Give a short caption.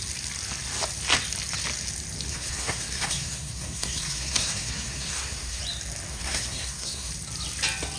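Water spraying from a garden hose onto a wet concrete floor: a steady hiss with scattered splashes and spatters.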